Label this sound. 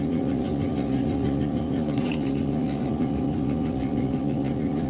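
hum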